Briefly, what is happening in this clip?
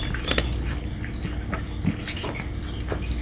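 A cat crunching dry kibble: irregular small crunches and clicks as it picks up and chews the pieces.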